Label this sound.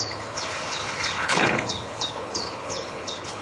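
bird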